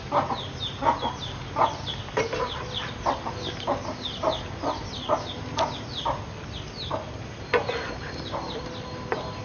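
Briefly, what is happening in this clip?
Birds calling.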